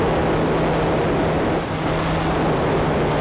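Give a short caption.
Pusher propeller and motor of an FPV Falcon delta-wing model plane in flight, a steady drone heard close up from the onboard camera under heavy wind rush.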